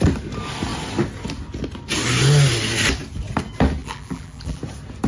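Cardboard packaging and plastic-wrapped panels being handled and shifted: scraping and rustling with a few sharp knocks, and two longer hissing rushes, the first about one and a half seconds in and the second near the end.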